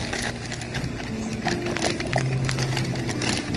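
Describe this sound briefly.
Plastic zip-lock bag crinkling and rustling with small irregular clicks as hands work slime in a plastic bowl.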